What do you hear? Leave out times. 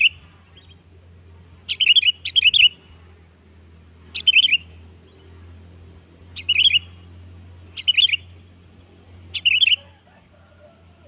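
Sooty-headed bulbul calling.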